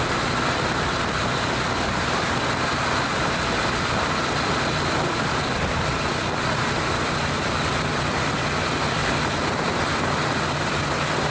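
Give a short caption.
Honda CTX700N motorcycle's parallel-twin engine running steadily at highway cruising speed, around 65 mph, with a low steady hum under a continuous rush of wind and road noise.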